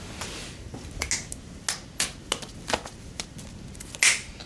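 Fingers snapping: a scatter of sharp, irregular snaps, the loudest about four seconds in.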